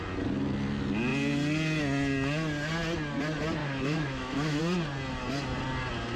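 Dirt bike engine heard on board while riding a rough trail, its pitch rising and falling again and again with the throttle.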